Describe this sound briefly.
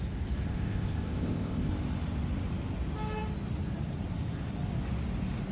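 Busy road traffic at an intersection: many motorcycles and cars running and pulling away, a steady engine rumble with one engine rising in pitch.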